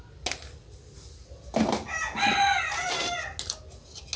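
A rooster crowing once, about two seconds in, for about a second and a half. A few light clicks come before and after it.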